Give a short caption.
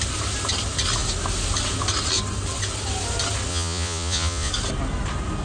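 Chopped onions sizzling in hot oil in a kadai as a metal spatula stirs them, scraping and clicking against the pan, over a steady low hum.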